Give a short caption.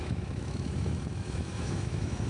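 A Honda Cub 125 motorcycle's single-cylinder engine running under way, with road and wind noise.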